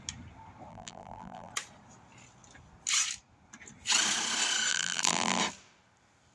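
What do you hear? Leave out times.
Handheld power tool running down bolts.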